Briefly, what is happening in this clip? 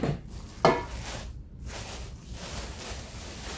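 Clear plastic wrapping crinkling and rustling as it is pulled off a stainless steel steam canner pot.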